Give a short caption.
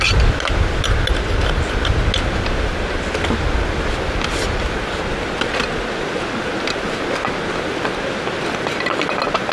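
Light clicks, taps and scrapes of small parts and tools being handled on a Stihl chainsaw during hand servicing, coming in a few short clusters.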